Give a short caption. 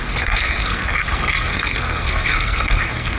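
Water gurgling and splashing along the hull of a small paddled boat, with scattered small splashes and drips under a low, steady rumble.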